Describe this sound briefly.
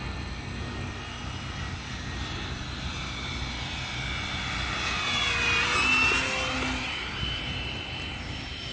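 Electric motor and propeller whine of an E-flite P-51 Mustang RC model plane flying past.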